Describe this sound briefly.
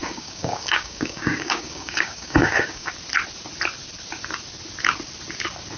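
Close-up mouth sounds of a person eating rice and potato curry by hand: chewing and wet lip smacks and finger-licking, as irregular short clicks.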